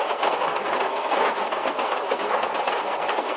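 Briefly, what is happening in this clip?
Heavy rain falling on the metal roof of a Volkswagen Beetle, heard from inside the car: a dense, steady patter of raindrops.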